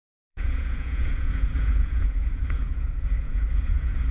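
Silence, then, about half a second in, wind buffeting the microphone starts abruptly: a loud, steady low rumble with a hiss above it.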